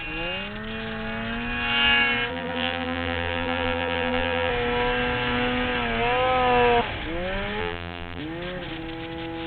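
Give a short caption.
Turbocharged 2008 Polaris Dragon 800 two-stroke snowmobile engine being throttled up and down over and over.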